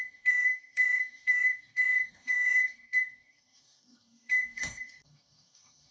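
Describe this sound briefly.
Toshiba AW-9770S washing machine's control panel beeping during the button-combination reset for an E71 error.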